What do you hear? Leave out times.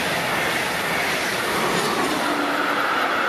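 ICE high-speed train passing close at speed: a steady loud rush of wheels on rails and air, with a freight train of car-transporter wagons running by on the neighbouring track.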